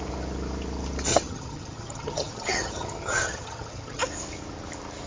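Small splashes and slaps of water as a toddler paddles in a swimming pool, the sharpest about a second in, over a steady low hum that fades about halfway through.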